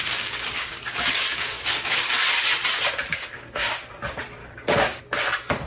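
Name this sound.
parchment paper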